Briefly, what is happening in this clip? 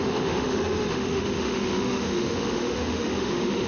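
A pack of dirt-track racing karts with single-cylinder four-stroke clone engines buzzing together at race speed in a loud, steady drone.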